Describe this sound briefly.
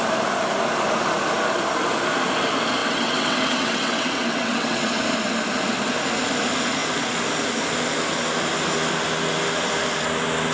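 Twin Walter M601E turboprop engines of a Let L-410 UVP-E running loud and steady as the aircraft taxis, the turbines and five-blade propellers giving a continuous rushing drone.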